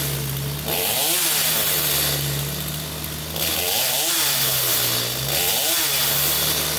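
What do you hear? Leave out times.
Chainsaw idling.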